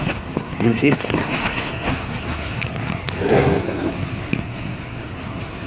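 Footsteps on grass with scattered light knocks and clicks of handling, and a brief spoken word about half a second in and another short voice sound a few seconds later.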